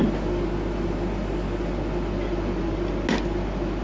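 A single sharp pop of the lips, about three seconds in, as a mouthful of air held in puffed cheeks is released: the 'breath and pop' cheek exercise used to learn circular breathing on the didgeridoo. Before it, only quiet room tone.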